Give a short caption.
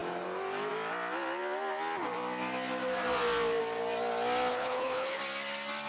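Judd 3.5-litre 90-degree V8 racing engine of the Mercedes-Benz 190 RM 1 hillclimb car at full throttle, its pitch climbing and dropping again and again through the sequential gearbox's shifts, with some tyre squeal.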